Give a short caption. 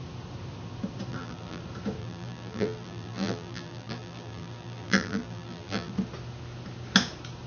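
Needle-nose pliers picking and pulling hot glue off a small cooling fan: irregular sharp clicks and snaps, a few in quick clusters, over a faint low hum.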